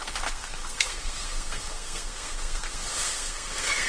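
Steady low rumble of wind noise on the microphone, with a few faint clicks.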